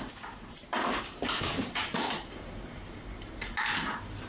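A few short rustles and clicks, about one a second, from a ring light's plastic power adapter and cable being handled.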